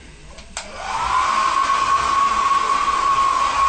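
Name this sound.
hair dryer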